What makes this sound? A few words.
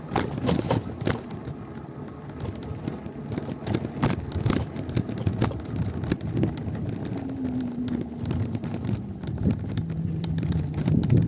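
footsteps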